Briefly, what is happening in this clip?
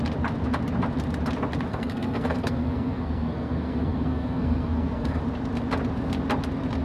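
Car driving in the rain, heard from inside: a steady engine and road drone under the hiss of rain, with many irregular raindrop ticks.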